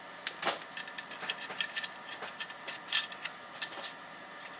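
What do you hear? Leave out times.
Scattered small metal clicks and taps of a screwdriver turning out and driving in the two little screws that hold the metal bracket on a PCI wireless card, with the bracket and card being handled, over a faint steady hum.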